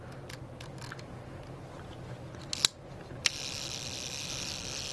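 Lomo Lubitel 166B's lens-mounted controls clicking lightly as they are set, with two sharp clicks about three seconds in. After the second click the camera's mechanical self-timer starts a steady high buzz.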